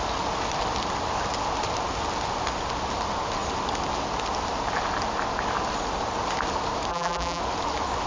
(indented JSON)
{
  "title": "Highland Water, Minstead, UK - Rain, stream, passing cyclists, child in the distance",
  "date": "2017-01-01 14:46:00",
  "description": "Tascam DR-40 in the rain",
  "latitude": "50.88",
  "longitude": "-1.65",
  "altitude": "63",
  "timezone": "Europe/Berlin"
}